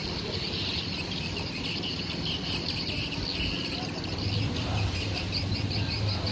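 Many small birds chirping rapidly and continuously, over a low steady engine hum that grows louder about two thirds of the way through.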